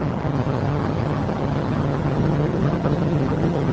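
Steady heavy rain, with a low rumble of thunder swelling up about two and a half seconds in.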